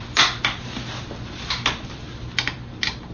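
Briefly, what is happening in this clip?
A wrench on the transmission case bolts while they are torqued to spec: a series of sharp, irregularly spaced clicks.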